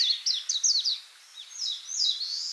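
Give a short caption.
Songbirds chirping in a fast, dense run of quick downward-sweeping notes.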